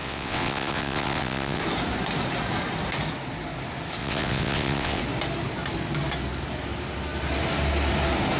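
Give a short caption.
Steady road-traffic noise with a low engine drone, over which two metal ladles clank and scrape against a large pan as a big batch of rice noodles is tossed.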